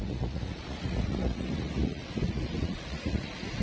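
Strong wind buffeting the microphone in uneven gusts, over the rush of sea surf.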